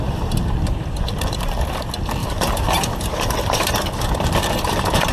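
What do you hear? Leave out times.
Mountain bike ridden down a rough dirt trail: the bike's parts rattle and clatter over the bumps without letup, over a steady low rumble of tyres on dirt and wind on the microphone.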